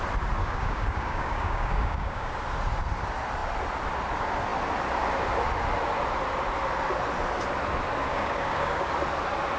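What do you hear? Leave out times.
Road traffic passing a tram stop.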